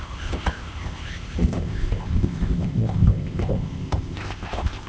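Water lapping against the hull of a small boat on open sea, with wind rumbling on the microphone. A steady low hum joins in about one and a half seconds in and fades near the end.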